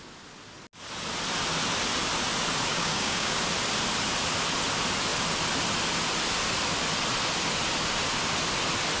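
Steady rush of Katiki Falls' water pouring down. About half a second in, the sound jumps abruptly from a quieter hiss to a much louder, even rush.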